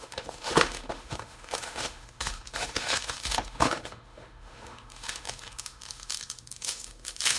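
Foil trading-card pack wrappers (Panini Prizm football packs) crinkling in a series of sharp bursts as the packs are pulled from the box and handled, then a louder crackling tear near the end as one foil pack is ripped open.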